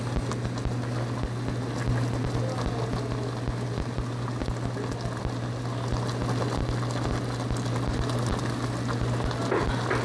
Sound effects > Other
Boiling water and chopping sounds in the kitchen
This recording captures the ambient sound of boiling water and knife chopping in a home kitchen. You can hear the bubbling of the water in the pot, along with rhythmic chopping on a cutting board. The atmosphere is natural and domestic, making it useful for cooking scenes, kitchen ambience, or realistic household Foley.